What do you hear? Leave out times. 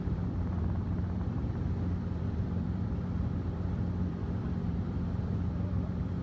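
Robinson R22 helicopter in cruise flight, heard from on board: a loud, steady drone of engine and rotors with a low hum that holds one pitch.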